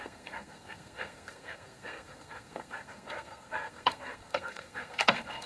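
A 12-year-old husky panting rapidly, about three breaths a second, with a few sharper clicks in the last second and a half.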